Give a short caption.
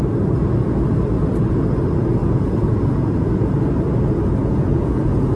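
Steady cabin noise of an Airbus A220-300 in flight, heard from a window seat by the wing: the deep, even rush of its Pratt & Whitney PW1500G geared turbofans and the airflow over the fuselage.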